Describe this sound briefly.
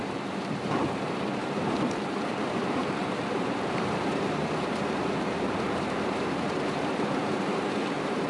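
Heavy rain drumming on a moving car and its tyres hissing through standing water, heard from inside the cabin as a steady wash of noise.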